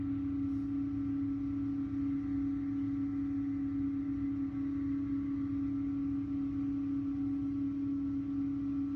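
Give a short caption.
Steady cabin drone of a Boeing 777-200 taxiing, heard from inside the cabin: one strong unchanging hum with fainter higher tones over a low rumble.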